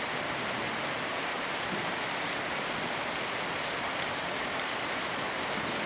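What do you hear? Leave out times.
Steady rain falling through a night thunderstorm.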